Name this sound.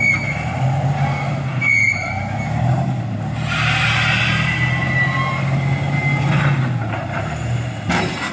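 wheel loader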